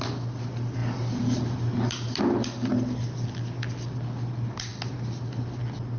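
Plastic clicks and taps as an iPhone 6 is pressed and snapped into a plastic 1byone battery charging case: a handful of sharp, separate clicks, the loudest about two seconds in. A steady low hum runs underneath.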